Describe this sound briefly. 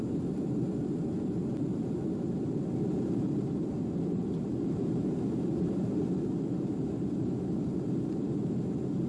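Jet airliner cabin noise in flight: the engines and rushing airflow heard from inside the cabin as a loud, steady, low rumble.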